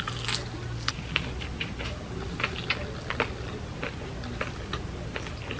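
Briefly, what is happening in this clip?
Close-up eating sounds: a person biting into and chewing waffle fries and a fried chicken sandwich, heard as many small, irregular mouth clicks.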